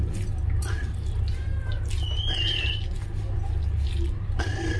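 Steady low hum with a short, high warbling chirp about halfway through.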